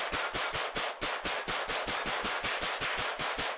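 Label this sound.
rifle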